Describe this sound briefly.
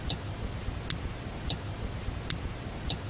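Relays on a 5 V four-channel RF remote-controlled relay module clicking as they are switched from the handheld remote.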